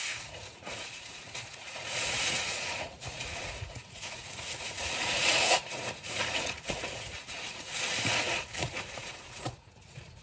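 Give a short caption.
Soapy bath sponges squeezed and wrung by rubber-gloved hands in a basin of thick suds.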